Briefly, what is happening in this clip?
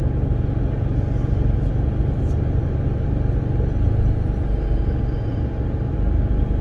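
Parked car's engine idling with the air conditioning running, a steady low rumble heard from inside the cabin, with a faint steady whine over it.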